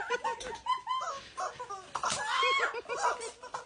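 Rubber screaming chicken toy squeezed over and over, giving a quick run of short squawks with a longer squawk about two and a half seconds in.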